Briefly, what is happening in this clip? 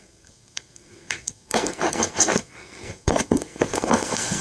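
Cardboard Dell laptop box and its packing being opened and handled: tearing, crinkling and rustling in irregular bursts, with sharp clicks between them.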